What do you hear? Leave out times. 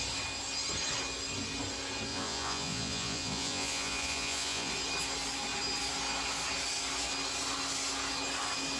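Makita electric hand blower running steadily with a motor whine and a rush of air, blowing dust out of an electrical control panel.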